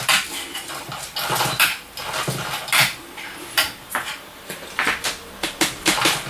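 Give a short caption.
Small battery motor of a motorised cat toy whirring as it swings a feather lure around, with frequent sharp clicks and taps.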